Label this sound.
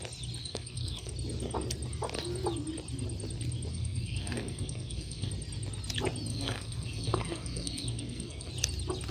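birds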